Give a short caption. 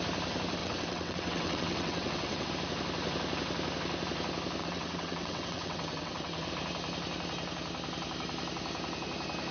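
Sawmill machinery running steadily, an engine-driven saw sawing small mahogany logs into boards. The din shifts in tone several times.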